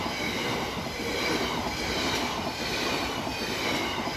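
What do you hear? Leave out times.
Class 66 diesel locomotive passing close by.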